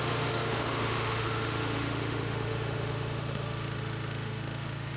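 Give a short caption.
ATV engine running steadily as the four-wheeler drives past towing a loaded cart, slowly fading.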